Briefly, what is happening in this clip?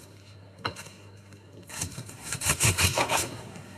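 Kitchen knife slicing a leek on a wooden chopping board: two light knocks.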